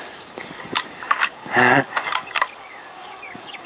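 A run of about six sharp clicks over a second and a half, typical of a rifle bolt being worked to chamber the next round after a shot. A brief voice sound falls among them, and faint bird-like chirps come near the end.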